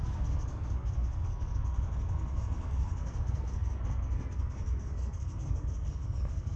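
Outdoor ambience: a loud, uneven low rumble with a fast, evenly spaced high-pitched pulsing throughout.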